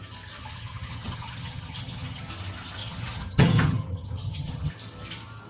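Steady hiss of gas stove burners and a malunggay omelet cooking under a glass lid, broken by a sharp knock about three seconds in and a lighter one near the end.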